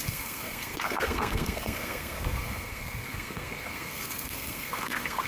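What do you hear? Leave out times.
Single-bladed paddle strokes in water from a solo canoeist in an aluminium canoe: quiet dipping and swishing.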